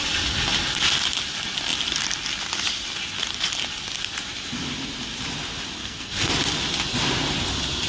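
Crinkling and crackling of printed plastic coffee bags being handled and shuffled in a pile, with many small irregular clicks. A low rumble joins about six and a half seconds in.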